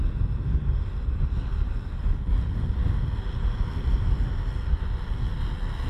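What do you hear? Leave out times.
Rice combine harvester running steadily at work, a loud engine drone with a deep rumble.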